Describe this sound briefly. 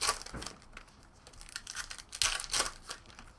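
Foil 2018 Donruss Optic baseball card packs being torn open one after another.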